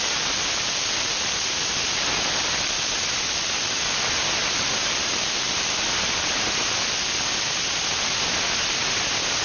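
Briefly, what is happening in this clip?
Loud, steady rushing hiss of airflow over a camera mounted under the wing of an aircraft in flight. The hiss is strongest in the highs, and no engine note stands out.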